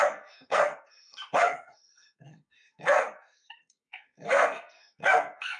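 Dachshund barking, about seven short, loud barks at uneven intervals, the last two close together near the end.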